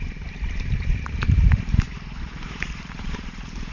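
45 lb Minn Kota trolling motor running steadily, held at about 400 watts, with water washing along the inflatable boat's hull under a low rumble. A few clicks and knocks come about one to two seconds in.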